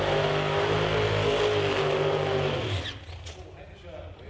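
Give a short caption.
Outlaw Anglia drag-racing cars' engines, loud throughout.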